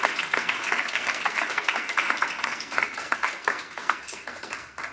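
Small audience applauding, the clapping thinning and dying away near the end.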